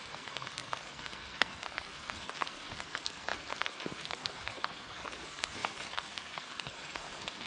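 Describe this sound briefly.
Rain falling on a creek's surface: a steady hiss with scattered sharp ticks of individual drops.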